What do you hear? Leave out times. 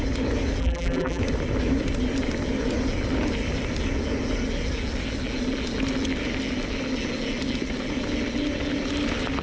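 Mountain bike rolling down a dirt and gravel trail: steady tyre noise over a low rumble, with scattered small clicks and rattles.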